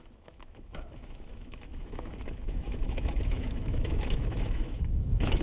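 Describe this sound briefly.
Mountain bike riding down a dirt singletrack trail.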